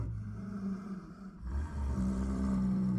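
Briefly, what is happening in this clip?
Leopard growling and roaring.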